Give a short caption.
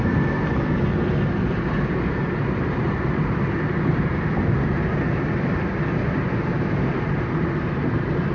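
Steady road and tyre noise heard from inside a car cabin at highway speed.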